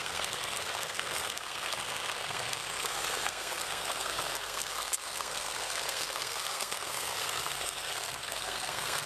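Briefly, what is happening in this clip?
Pot of chicken boiling hard over a wood fire: a steady bubbling hiss, with a few sharp clicks of metal utensils against the pot.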